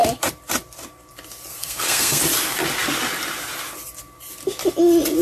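Scissors slicing along the packing tape on a cardboard box: a couple of clicks, then a soft scraping rasp lasting about two seconds. A child's voice makes short sounds near the end.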